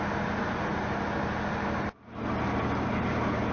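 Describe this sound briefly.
URB-2A2 truck-mounted drilling rig running during a drilling test: steady engine and machinery noise.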